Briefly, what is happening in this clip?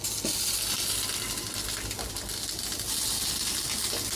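Oil-coated tempeh slices sizzling faintly on a hot ridged griddle pan as they are laid in one by one, with a few light clicks of the tongs.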